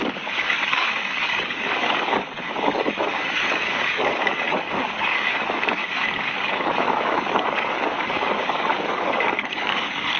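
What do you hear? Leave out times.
Skis scraping across firm, packed snow through a series of turns: a steady, rough, crackly hiss with a few brief dips.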